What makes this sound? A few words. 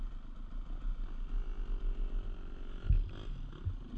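dirt bike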